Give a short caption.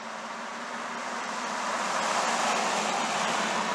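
Two vehicle drive-bys on an open highway.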